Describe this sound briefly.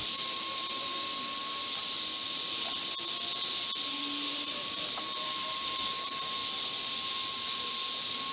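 Heat gun running steadily: a constant rush of hot air with a steady high-pitched motor whine, shrinking dual-wall heat shrink tubing onto a copper battery-cable lug.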